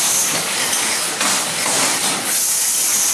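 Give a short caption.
Food-packing line machinery running steadily.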